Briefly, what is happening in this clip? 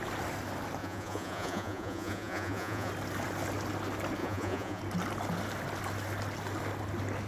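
Water trickling and splashing.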